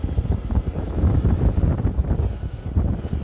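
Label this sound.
wind noise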